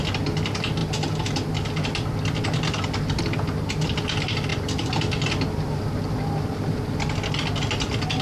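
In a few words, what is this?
keyboard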